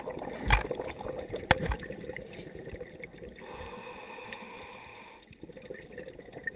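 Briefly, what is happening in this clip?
A scuba diver breathing through a regulator, heard underwater.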